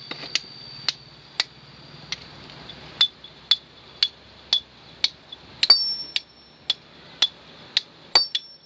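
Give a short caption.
Hammer striking rock to split a boulder: sharp blows, each with a short metallic ring.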